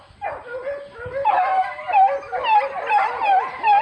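Several penned dogs barking and yelping in a steady run of short calls. From about one and a half seconds in, the calls come thicker and louder, higher yelps overlapping one another.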